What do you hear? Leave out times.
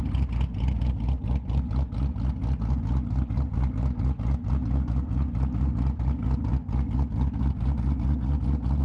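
Boss Hoss Super Sport's 6.2-litre LS3 Corvette V8, fitted with a performance camshaft, idling with an uneven beat that goes up and down.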